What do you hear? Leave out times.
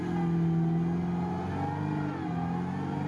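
IZh-2125 Kombi's four-cylinder petrol engine revving hard under heavy load as the car climbs through deep mud, its pitch rising and falling with the throttle and dipping briefly a few times.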